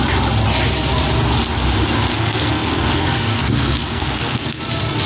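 String beans and chicken pieces sizzling steadily in a wok over an open wood fire, with a few faint crackles from the fire.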